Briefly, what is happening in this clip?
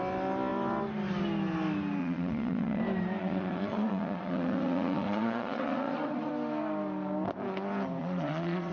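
BMW E36 M3 drift car, tuned to 381 hp, its engine revving up and dropping back again and again as it drifts through the corners.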